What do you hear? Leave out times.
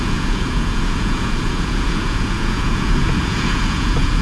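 Ocean surf washing up the beach, with a steady rumble of wind on the microphone.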